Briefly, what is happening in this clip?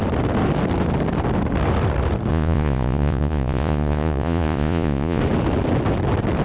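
Freefall wind blasting over a skydiver's camera microphone: loud, steady, low buffeting.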